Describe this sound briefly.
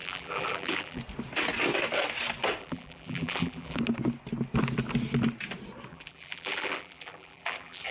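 Irregular clinks, taps and scrapes of metal parts being handled as an aluminium radiator mounting bracket is held against the car's steel radiator support and a bolt is driven through it with a hand socket driver.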